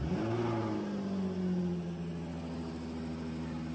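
Jaguar F-Type engine firing up with a sharp rev flare in the first half-second, then settling into a steady idle.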